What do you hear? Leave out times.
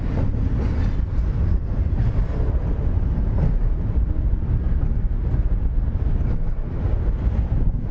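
Double-stack intermodal well cars of a long freight train rolling past close by: a steady rumble of steel wheels on rail with repeated clicking as the wheels pass over rail joints.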